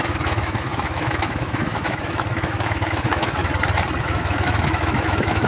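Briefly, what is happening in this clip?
Motorcycle engine running steadily while riding, with wind and road noise on the microphone.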